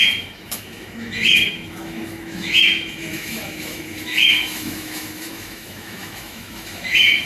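A bird calling over and over: five short, alike calls, about a second or more apart, with a longer pause before the last one.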